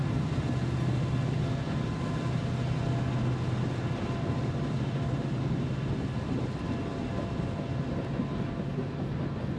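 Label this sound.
train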